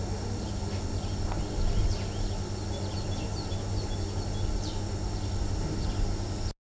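Outdoor ambience: a steady low rumble and hiss under a steady high drone, with a scattering of brief high chirps between about two and five seconds in.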